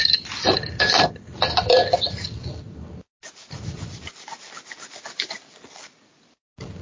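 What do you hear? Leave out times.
Irregular rubbing and scraping sounds with sharp clicks.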